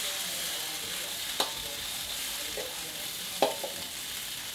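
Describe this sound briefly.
Water spinach stir-frying in a stainless steel wok over a gas flame: a steady sizzle.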